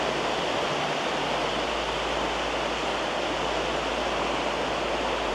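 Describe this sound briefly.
Steady rush of flowing creek water, Pequea Creek.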